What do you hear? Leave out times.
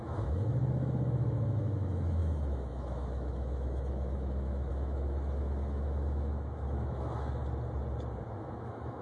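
1972 Oldsmobile 442's V8 engine and road noise heard from inside the moving car.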